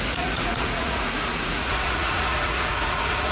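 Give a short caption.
A metal knife taps and scrapes on a plastic cutting board as fish paste is spread and shaped, with a series of sharp clicks.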